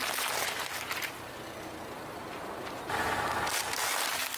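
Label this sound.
tyre crushing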